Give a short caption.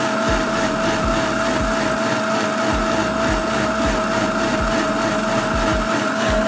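Electric mixer grinder (mixie) running steadily with a steady whine, blending tomatoes into purée in its stainless steel jar.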